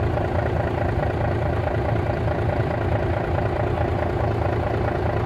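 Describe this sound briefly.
Mercedes-Benz SK 2024 truck's diesel engine idling steadily.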